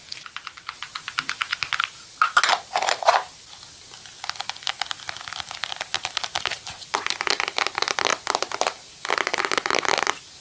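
Quick runs of light clicks and taps, with short pauses between the runs, made by hand on a small object for ASMR.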